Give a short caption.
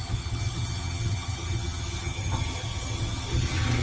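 Small end mill in a 6040 CNC router spindle cutting grade 5 (Ti-6Al-4V) titanium under coolant spray.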